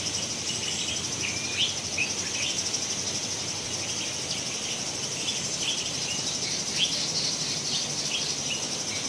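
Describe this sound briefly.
Dry-season tropical stream ambience: a steady, high-pitched chorus of cicadas with scattered bursts of short chirping bird calls and an occasional brief whistle, over a faint flow of stream water.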